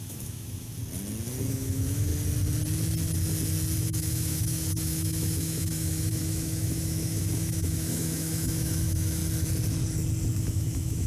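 International 745 XL tractor's engine running with a low rumble, revving up a little over half a second in, its pitch rising and then holding steady at the higher speed.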